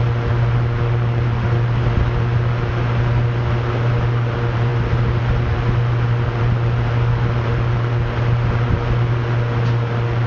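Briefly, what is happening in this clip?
Drone propellers giving a low, steady hum with a few fainter higher tones above it, mixed with a constant rush of wind.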